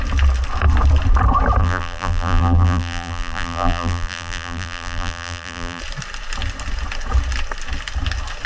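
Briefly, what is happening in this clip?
Underwater sound through a camera housing.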